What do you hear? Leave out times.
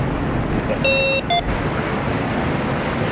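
Azimut motor yacht passing slowly close by: a steady rush of its engines and churning wake water.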